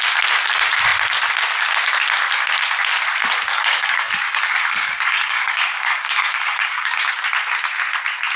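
Audience applauding, many hands clapping, gradually fading away toward the end.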